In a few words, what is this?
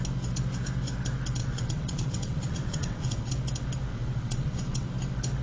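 computer mouse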